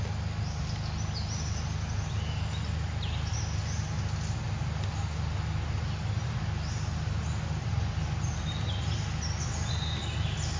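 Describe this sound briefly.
Outdoor ambience.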